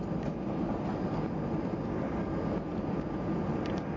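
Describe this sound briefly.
Jet airliner's engines at takeoff power heard from inside the cabin, a loud steady rushing noise with faint high whine tones, through the takeoff roll and lift-off.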